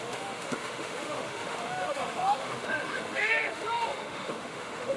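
Several voices shouting and calling at once over the continuous splashing of water polo players thrashing in the pool, with one higher shout about three and a half seconds in.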